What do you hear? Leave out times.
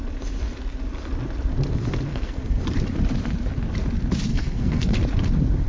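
A mountain bike ridden fast down a dirt singletrack, heard from a camera on the bike or rider: a steady rumble of tyres rolling and wind on the microphone, with rattles and clicks from the bike over roots and bumps.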